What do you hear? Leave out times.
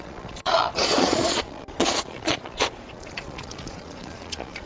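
A person slurping cheese-topped fried noodles.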